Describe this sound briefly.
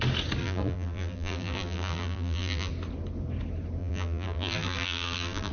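Soft crinkling and rustling of polymer banknotes being handled and slid into a plastic binder envelope.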